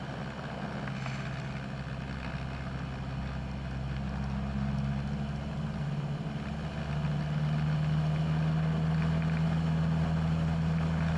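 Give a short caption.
Single-engine light aircraft's piston engine and propeller droning steadily inside the cockpit.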